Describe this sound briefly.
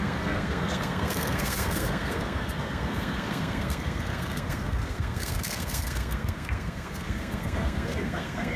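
Steady low rumble of wind and ocean surf, with a few faint clicks scattered through it.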